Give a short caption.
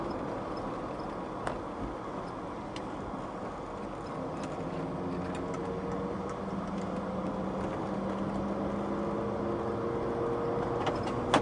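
Cabin sound of a 1989 Mercedes 300 TE 4MATIC's straight-six engine and drivetrain at town speed: steady engine and road noise with a faint steady whine, which the owner puts down to the rear differential, not the engine.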